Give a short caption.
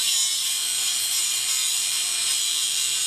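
Electric angle grinder with a cutting disc, running steadily and grinding a small piece of steel to make a tool that fits a bolt.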